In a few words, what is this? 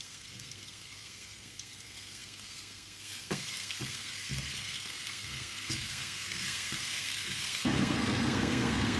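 frying food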